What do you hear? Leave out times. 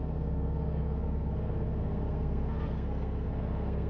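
Suzuki 2.5 hp single-cylinder four-stroke outboard motor running steadily under way, pushing a small boat along. It is broken by three brief dropouts.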